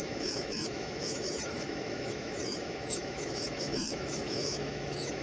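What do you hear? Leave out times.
Northern cardinal nestlings begging.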